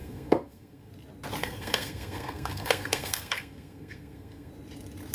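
Hands pressing a sticker onto a small folded paper card case, the paper rustling and crackling under the fingers, with a sharp tap about half a second in and another near the end.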